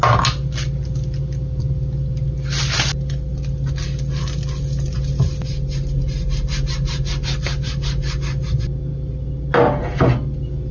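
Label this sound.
pastry brush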